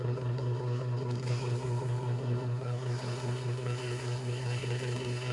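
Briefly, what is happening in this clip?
Hegner Multicut 2S scroll saw running steadily, its blade stroking up and down as it cuts through a thin wooden board. It gives a steady machine hum with a fast, even pulsing, and the higher cutting hiss swells and fades as the wood is fed and turned.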